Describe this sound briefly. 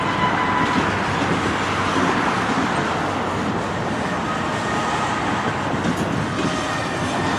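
Freight train of boxcars and covered hoppers rolling past, a steady rumble of steel wheels on the rails.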